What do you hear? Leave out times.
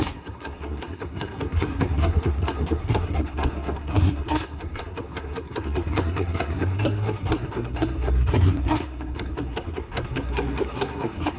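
Associated Chore Boy single-cylinder hit-and-miss engine running: a fast, steady mechanical clatter of the valve gear and spinning flywheels as it coasts through long miss cycles.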